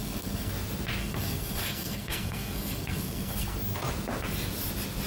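Chalk writing on a blackboard: short scratches and taps of the chalk as letters are formed, a few seconds apart, over a low steady hum.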